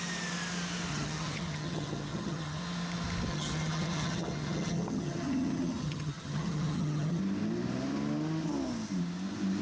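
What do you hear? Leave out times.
Hyundai Genesis Coupe race car engine on a chassis dynamometer.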